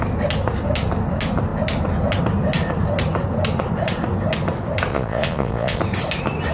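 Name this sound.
jump rope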